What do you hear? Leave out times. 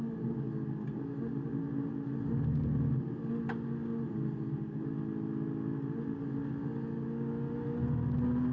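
Honda S2000 race car's four-cylinder engine heard from inside the cabin, its note climbing under acceleration and dropping back several times as the car works through corners.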